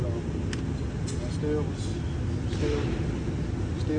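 Steady low rumble of an indoor shooting range's ventilation, with a few faint, sharp distant cracks and muffled voices over it.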